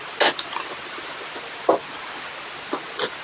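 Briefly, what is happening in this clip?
A few light, sharp clicks of multimeter probes being set on the terminals of a lithium-ion battery pack.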